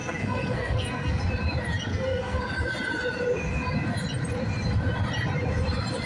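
Double-stack intermodal freight train passing close by: well cars rumbling over the rails, with high-pitched wheel squeal rising and fading throughout.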